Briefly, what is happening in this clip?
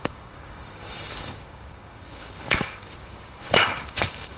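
Hatchet splitting small firewood on a wooden chopping block.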